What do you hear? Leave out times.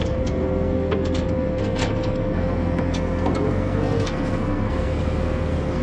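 JCB telehandler's diesel engine running under load, with a steady whine held for most of the time and scattered knocks and clicks, as it sets a wrapped round bale onto a flatbed trailer.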